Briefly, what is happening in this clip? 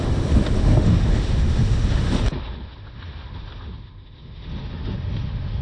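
Wind rushing over the microphone of a mountain bike descending a gravel road, over the rumble of its tyres on the dirt.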